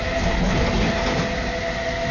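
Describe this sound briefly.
DB Class 101 electric locomotive's ABB Micas-S GTO inverter and traction motors, heard from the next coach as the train runs: a steady whine with a lower tone that steps down in pitch, over the rumble of the wheels.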